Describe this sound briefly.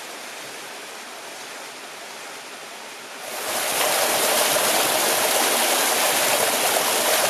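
Rushing water, steady.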